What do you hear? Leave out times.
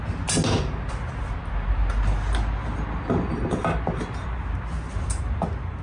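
Metal pieces clinking and knocking as they are handled during casting work.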